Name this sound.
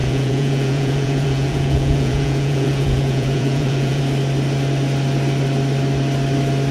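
machinery hum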